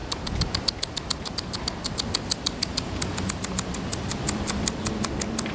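Rapid, even clicking chatter of the kind squirrels make, about seven sharp clicks a second.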